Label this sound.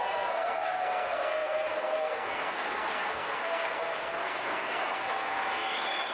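applause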